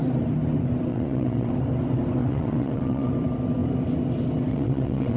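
Volvo B9TL double-decker bus running steadily, its engine and drivetrain drone heard from inside the lower deck, with a faint thin high tone for about a second midway. The bus has picked up a slightly annoying hoover-like sound.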